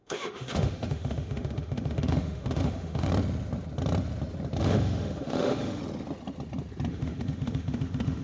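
A 2000 Harley-Davidson Heritage Softail Classic's air-cooled V-twin, bored out to 95 cubic inches with 203 cams and running through Vance & Hines Big Shot exhaust, starts up suddenly about half a second in. It is revved with a string of throttle blips, then settles into a steady idle.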